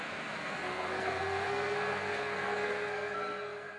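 A fire engine's engine running at the scene: a low hum with a steady whine that comes in about a second in and climbs slightly, over a background of street noise. It fades near the end.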